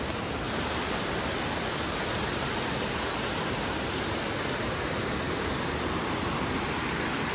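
Steady rush of running water from a stream or waterfall in a rocky gorge, a little louder from about half a second in.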